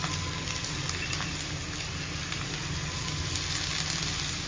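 Soft steady sizzle of spiced potato samosa filling cooking in a steel kadhai, with a few faint scattered crackles.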